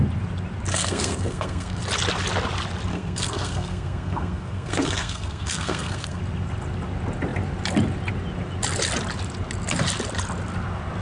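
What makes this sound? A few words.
fish splashing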